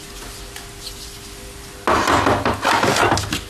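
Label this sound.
packaging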